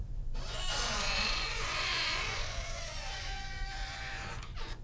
Sound effects > Objects / House appliances
squeaky wood door 02
Squeaky wood door opening
opening, open, wood, door, squeak